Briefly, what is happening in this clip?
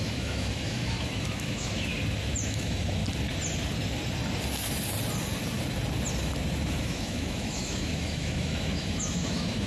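Steady low outdoor rumble.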